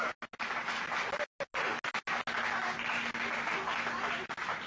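A crowd applauding, with voices mixed in, as the parachute opens; the audio cuts out completely for short moments several times.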